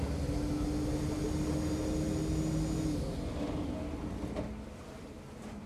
venezia vaporetto linea 2
vaporetto zattere -> palanca